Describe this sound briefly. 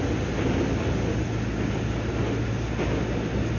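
Inside a Tokyo Metro 16000 series train running between stations.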